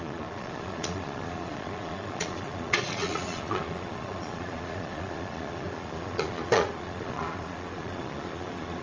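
Scattered clinks and clanks of metal kitchenware, a steel spatula and a steel plate lid, against an iron kadai of simmering koi fish curry, with the loudest clank about six and a half seconds in, over a steady low hum.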